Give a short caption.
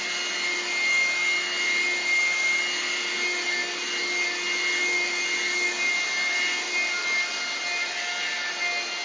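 Vacuum cleaner running steadily with a high whine while its nozzle is drawn over a dog's coat; the lower note shifts now and then.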